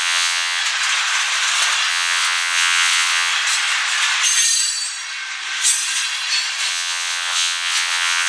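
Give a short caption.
Loaded railroad tank cars of a long freight train rolling steadily past close by: the continuous hiss and rolling noise of steel wheels on the rail, with a few sharp clicks and clanks.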